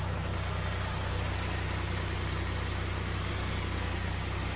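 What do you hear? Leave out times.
Tractor diesel engine running steadily under load while pulling a stubble plough through the soil.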